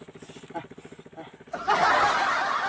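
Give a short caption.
A small engine runs steadily with an even, fast beat.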